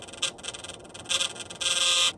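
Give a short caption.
Refrigerator fan blade rubbing against an obstruction: a whirring buzz broken by irregular scraping rattles. The sound is the sign of something catching on the fan blade.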